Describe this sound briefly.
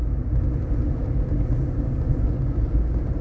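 Car driving slowly along a town street, heard from inside the cabin: a steady low rumble of engine and tyres.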